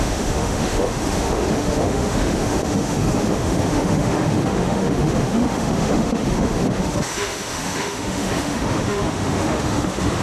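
Steam-hauled passenger train running on the track, heard from a carriage window: a steady rumble with wheels clattering over rail joints and a couple of sharp clicks about six and seven seconds in. After about seven seconds the low rumble drops away as the train runs into the station.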